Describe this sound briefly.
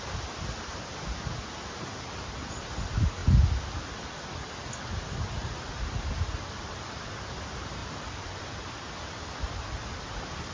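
Outdoor ambience of wind rustling the leaves of trees, with a steady faint hiss and several irregular low gusts buffeting the microphone.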